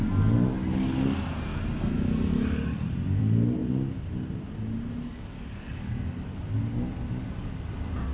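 Busy city street traffic: vehicle engines running and accelerating past over a steady low rumble.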